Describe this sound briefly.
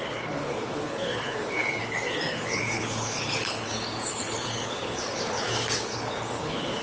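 Small songbirds chirping and singing over a steady low hum of distant traffic.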